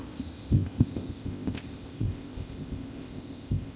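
Soft, low thumps at irregular intervals, the handling noise of a live handheld microphone being carried over and passed to an audience member.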